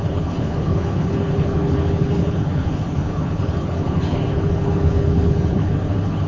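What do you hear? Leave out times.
Interior sound of a Golden Dragon XML6105JHEVG5C6 plug-in hybrid city bus driving along: a steady low drive-train drone with a faint whine that comes and goes, heard from inside the passenger cabin.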